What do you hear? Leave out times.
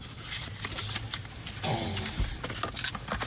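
Paper leaflets and the cardboard box of a phone's packaging being handled: light rustling with scattered sharp taps and clicks.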